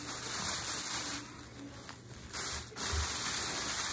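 Plastic shopping bag crinkling and rustling as it is handled, in uneven rustles with short pauses between them.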